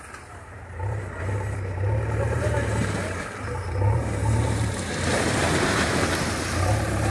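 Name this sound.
backhoe loader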